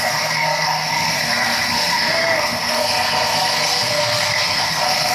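Large sawmill band saw running and cutting through timber: steady machine noise with a high hiss from the cut that stops shortly before the end.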